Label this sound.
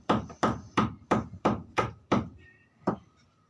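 knocking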